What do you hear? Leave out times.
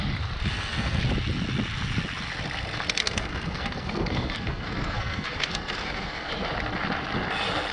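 Wind buffeting the microphone of a camera riding on a mountain bike, with knobby tyres rolling over a dry dirt trail and the bike rattling over bumps. A few louder thumps from hits.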